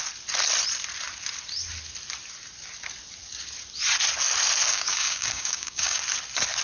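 A gloved hand scraping and scooping dry soil, rustling and crunching dry grass and leaf litter while digging out a wild yam. It comes in several short scratchy bursts, the longest about three and a half to four and a half seconds in.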